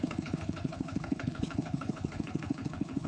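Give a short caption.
Single-cylinder diesel engine of a two-wheel walking tractor running steadily, with a fast, even beat of exhaust pulses.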